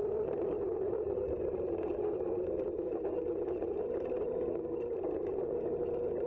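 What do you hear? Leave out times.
Off-road rally car's engine running hard at speed, heard from inside the stripped, roll-caged cabin, with many short knocks and rattles from the car shaking over a rough dirt track.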